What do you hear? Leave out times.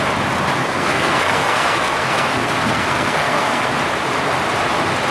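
Steady rain falling, an even hiss of many drops.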